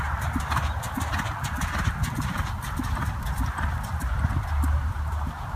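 Hoofbeats of a ridden horse loping on the soft dirt footing of an arena, a steady uneven run of footfalls.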